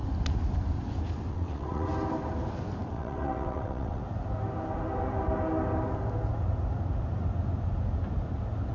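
Distant Nathan Airchime K5HL locomotive air horn, narrow-font bells, sounding two chords: a shorter blast about one and a half seconds in, then a longer one a second later, over a steady low rumble. A single faint click comes just before the first blast.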